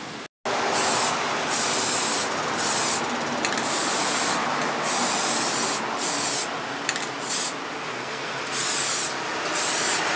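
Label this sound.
sandpaper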